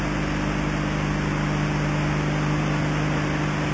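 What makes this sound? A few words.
electrical hum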